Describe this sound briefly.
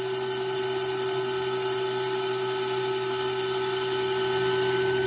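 Metal lathe running and turning brass: a steady motor and gear whine.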